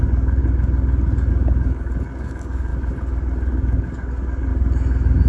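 Car engine idling, heard right at the tailpipe as a steady low exhaust rumble that drops in level about one and a half seconds in and builds again toward the end.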